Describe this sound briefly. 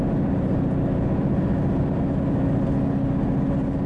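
Mercedes-Benz Citaro city bus with a Daimler OM906hLA six-cylinder diesel and ZF six-speed automatic, heard from inside the cabin while driving: a steady engine and drivetrain drone mixed with road noise.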